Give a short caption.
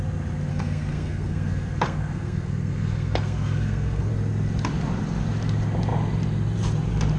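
Steady low hum of a boat motor, with a handful of short sharp clicks and knocks from gear handled on the boat deck.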